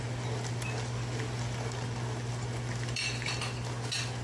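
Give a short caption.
O gauge model train running on tubular track: a steady low electric hum with a light metallic rattle of wheels on the rails.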